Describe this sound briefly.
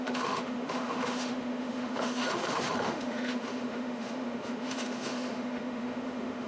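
Steady electrical hum, with scattered light clicks and rubbing from hands handling a computer circuit board. A few louder handling noises come through.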